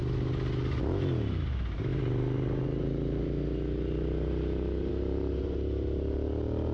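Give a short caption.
Motorcycle engine running while riding in traffic, its pitch climbing and dropping again several times as the rider works the throttle and gears.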